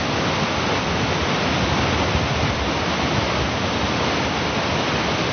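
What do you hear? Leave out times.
A creek waterfall cascading over rock ledges and fallen logs: a steady, even rush of falling water.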